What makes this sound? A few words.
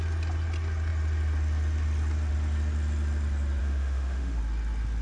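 diesel engine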